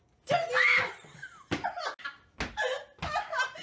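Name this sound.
laughter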